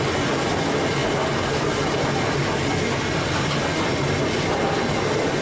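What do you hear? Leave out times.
BR Standard Class 2 2-6-0 steam locomotive 78022 on the move, heard from its footplate: a loud, steady mix of steam hiss and wheels clattering over the rail joints.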